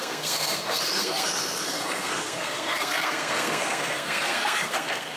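Electric RC stadium trucks' motors whining, rising and falling in pitch several times as the cars speed up and slow down around the track.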